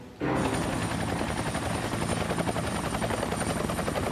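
Helicopter rotors beating in a fast, even pulse, with a thin high whine above it, cutting in suddenly about half a second in.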